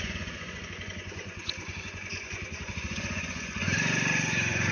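Motorcycle engine running at a low idle, a steady low pulsing that gets louder about four seconds in.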